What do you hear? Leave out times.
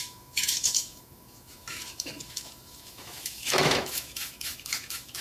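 Metal tongs clicking and scraping on a metal tray while handling a smoked rack of pork ribs, with short hissing sprays from a spray bottle.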